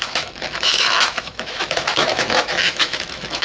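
Latex twisting balloons being handled, twisted and pulled against each other: a dense run of rubbing squeaks and crackles.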